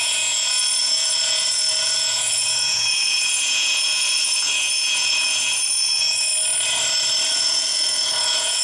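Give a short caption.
Angle grinder spinning a felt buffing pad against a steel axe head, a loud steady motor whine that dips slightly in pitch under pressure.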